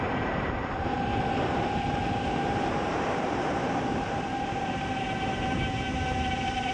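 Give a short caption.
FPV racing quadcopter's brushless motors and propellers whining at a steady pitch, with air rushing over the GoPro's microphone on the quad.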